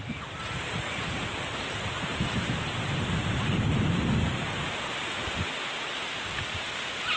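Surf washing onto a beach with wind buffeting the microphone, the gusts strongest about halfway through. The sound cuts off abruptly near the end.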